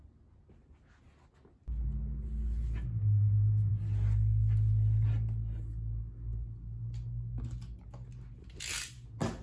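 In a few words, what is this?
machine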